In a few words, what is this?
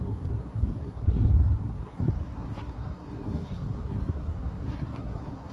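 wind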